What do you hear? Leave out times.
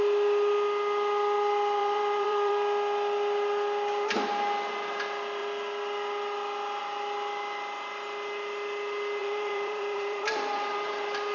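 ELB 14" x 36" automatic hydraulic surface grinder running, a steady motor and hydraulic hum with a fixed whine.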